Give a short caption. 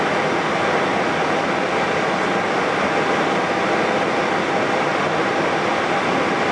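Airbus A320-214 taxiing with its CFM56 engines at idle: a steady, even rush with a faint whine held at one pitch.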